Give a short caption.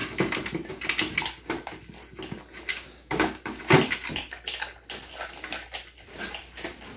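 Dog eating from a slow feeder bowl: irregular clicks and knocks as it works the food out of the bowl and chews.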